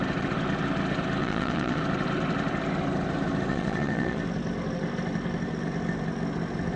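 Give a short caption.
Paramotor engine and propeller running steadily at low throttle.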